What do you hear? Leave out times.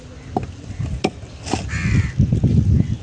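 A heavy cleaver chopping goat meat on a wooden log chopping block: about seven sharp chops at irregular intervals.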